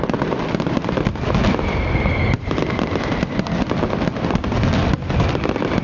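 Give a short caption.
Aerial fireworks going off in a dense barrage of rapid bangs and crackles.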